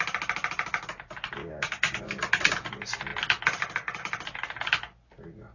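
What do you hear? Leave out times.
Rapid typing on a computer keyboard.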